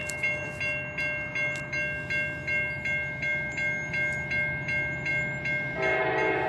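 Approaching diesel freight train: a bell dings steadily about three times a second over the low rumble of the locomotives. About five and a half seconds in, the lead locomotive's multi-chime air horn comes in loud and holds.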